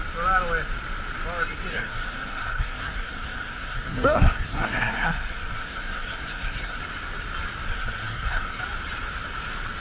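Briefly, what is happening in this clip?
Steady rush of muddy flood water running through a narrow sandstone slot canyon, with a few knocks of feet and gear against the rock.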